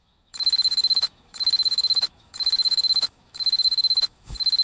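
Egg-shaped alarm clock going off: a loud, high trilling beep in regular bursts of about three-quarters of a second, repeating about once a second, starting about half a second in.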